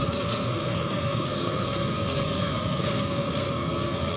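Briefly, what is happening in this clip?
A steady mechanical drone, like a motor running at a distance, holding an even pitch throughout.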